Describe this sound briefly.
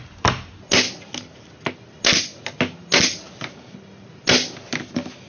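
Pneumatic stapler firing staples into a plywood frame.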